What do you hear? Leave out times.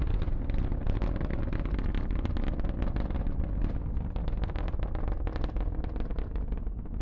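SpaceX Falcon Heavy rocket at liftoff and climb-out, its 27 Merlin engines running as a loud, continuous low rumble shot through with rapid crackling.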